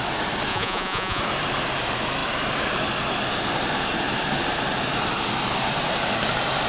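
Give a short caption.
Small waterfall on a spring-fed creek pouring into a pool: a steady rush of falling water.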